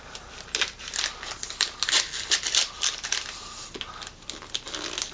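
Shiny gift-wrapping paper crinkling and tearing as it is pulled off a box, in quick irregular crackles that are busiest from about two to three and a half seconds in.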